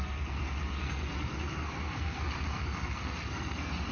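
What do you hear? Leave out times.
ZCU-30 class (GE U30C) diesel-electric locomotive running close by: a loud, steady diesel rumble with a deep throb that carries through without a break.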